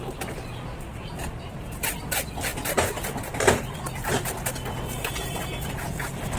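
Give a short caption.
A mason's steel trowel scraping and tapping cement-sand plaster against a wall, in scattered irregular strokes.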